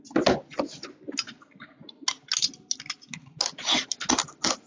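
Cardboard baseball-card boxes (2012 Panini Prime Cuts) being lifted, set down and handled on a table: an irregular run of light clicks and taps, busiest near the end.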